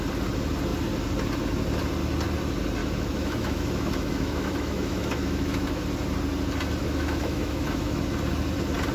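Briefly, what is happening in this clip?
A small fishing boat's engine running steadily under way, a constant low drone, with the rush of water from the wake along the hull.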